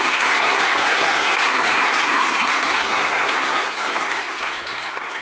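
Audience applauding, a dense clatter of many hands that sets in at once and fades toward the end.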